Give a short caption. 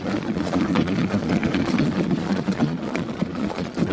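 Gravel crunching and crackling under the plastic wheels of a Camco Rhino portable waste tote tank as it is pulled along, mixed with footsteps on the gravel.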